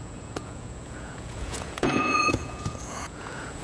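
A sharp metallic clank about halfway through, ringing briefly at a few clear pitches before fading after about a second, with a faint click before it.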